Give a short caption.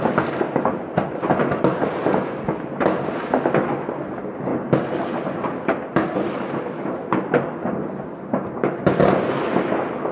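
Many fireworks going off across a city at once: an unbroken run of distant overlapping bangs and pops.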